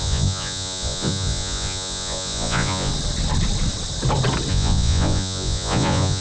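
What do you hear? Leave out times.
Steady high-pitched insect chorus, with scattered light knocks and clicks of fishing gear being handled in an aluminium dinghy and a gusty low rumble of wind on the microphone.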